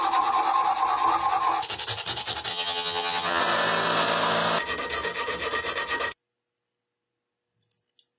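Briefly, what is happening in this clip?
Metal lathe spinning a stainless steel workpiece against a carbide cutting insert.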